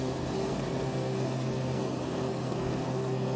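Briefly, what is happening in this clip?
Engine of an Exmark 48-inch Turf Tracer walk-behind mower running steadily under load while mowing grass.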